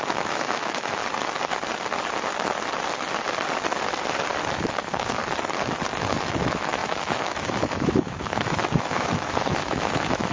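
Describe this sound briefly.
Steady rain falling, an even hiss of drops.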